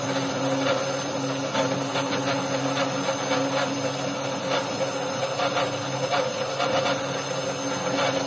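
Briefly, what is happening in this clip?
Roland monoFab SRM-20 desktop CNC mill cutting a copper-clad circuit board with a 90° V-bit spinning at 9,000 RPM. A steady spindle tone sits under a continuous gritty scraping as the bit cuts through the copper.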